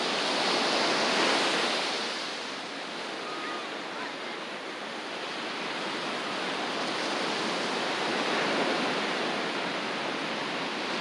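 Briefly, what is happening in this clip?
Ocean surf washing onto a beach.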